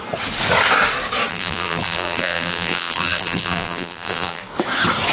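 A puppy and an older dog play-fighting, with short yips and barks in irregular bursts; the loudest comes about three seconds in.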